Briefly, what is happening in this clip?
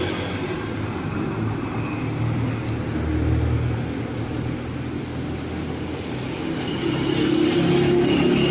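City street traffic close by.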